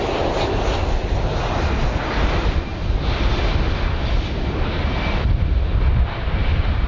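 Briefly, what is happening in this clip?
Boeing 727 on landing approach, its three Pratt & Whitney JT8D turbofan engines making a loud, steady jet roar. A high whine runs over the roar, holds its pitch.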